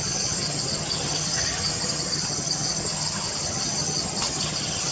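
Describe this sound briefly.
Steady forest insect chorus.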